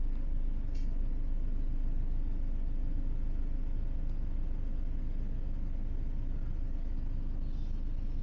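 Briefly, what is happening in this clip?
Inside a LiAZ-4292.60 city bus on the move: steady low rumble of its diesel engine and running gear, with a few light clicks and rattles.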